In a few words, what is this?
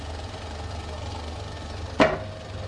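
pot lid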